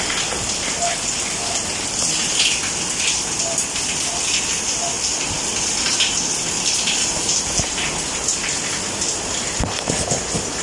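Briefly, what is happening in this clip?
Steady rain falling, a constant hiss.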